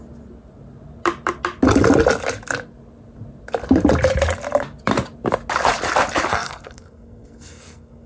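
A few sharp clicks, then liquid splashing inside a plastic shaker bottle in three bursts as a powdered BCAA drink is mixed with water.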